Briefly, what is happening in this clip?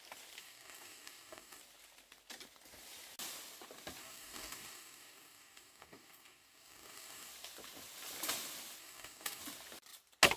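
Bamboo being worked by hand.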